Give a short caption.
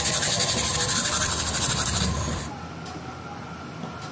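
Seasoning being worked over zucchini halves in a glass baking dish.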